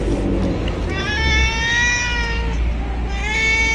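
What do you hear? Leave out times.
A cat meowing: two long, drawn-out meows.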